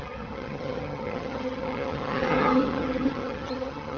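Honeybees buzzing in a steady hum that swells louder past the middle and then eases off.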